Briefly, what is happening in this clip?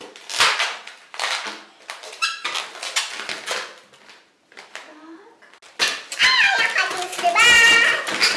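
Latex modelling balloons being twisted and handled, the rubber squeaking and rubbing in short spells.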